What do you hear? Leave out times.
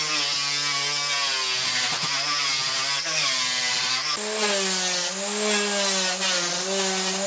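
Electric angle grinder with a sanding attachment running and sanding mango wood, its motor whine steady with a rasp of abrasive on wood.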